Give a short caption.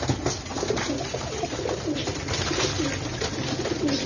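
A loft full of domestic teddy pigeons cooing, many birds at once, so the low warbling coos overlap into a continuous chorus.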